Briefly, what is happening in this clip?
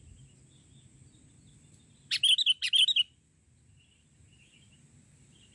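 Sooty-headed bulbul singing: three loud, short bursts of quick bubbly notes.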